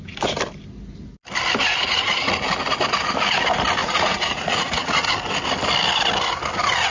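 Toy RC truck running over dirt: a dense, gritty crackling and scraping that starts abruptly about a second in, after a brief quieter stretch.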